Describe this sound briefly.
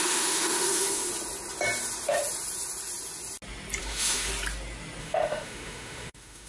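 Coconut milk poured from a can into a stainless steel pot.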